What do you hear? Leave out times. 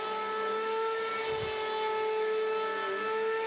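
Bissell PowerForce Compact bagless upright vacuum running on carpet.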